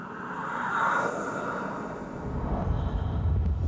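Dark sound-design swell from a TV promo soundtrack: a rising whoosh about a second in, then a deep rumble that builds from a little past two seconds.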